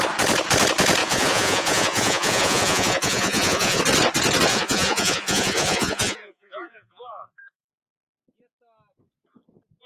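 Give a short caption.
Loud, long bursts of automatic machine-gun fire aimed at a Shahed drone flying at night.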